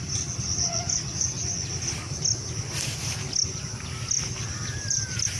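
Field ambience: insects keep up a steady high-pitched drone, with louder short chirps every second or so, while faint bird calls and a low rumble sit underneath.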